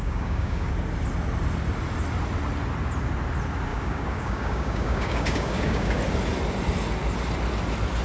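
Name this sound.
jet engine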